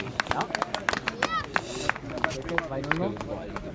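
Indistinct voices of people at an outdoor football pitch, with many irregular sharp clicks scattered throughout and a few short chirps about one and a half seconds in.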